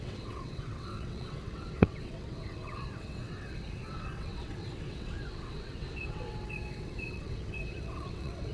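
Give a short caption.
Heavy rain and wind, with gusts buffeting the microphone and a deep rumble.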